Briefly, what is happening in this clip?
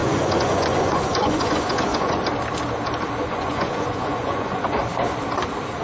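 Seibu New 2000 series electric commuter train running between stations: a steady rolling noise with scattered clicks of the wheels over rail joints.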